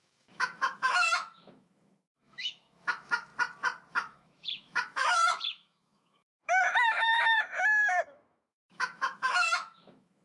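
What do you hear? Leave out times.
Chicken clucking and cackling in about ten regular bouts, each a quick run of short clucks ending in a longer drawn-out call, with silence between the bouts.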